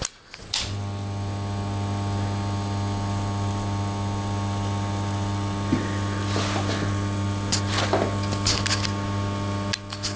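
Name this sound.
current injection set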